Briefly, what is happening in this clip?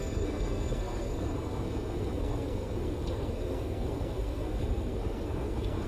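Steady low rumble of background noise in a large indoor soccer hall, with a few faint knocks from the game in play.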